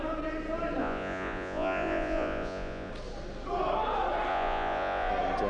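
Spectators' voices shouting long, drawn-out calls to the boxers, three times, echoing in a hall.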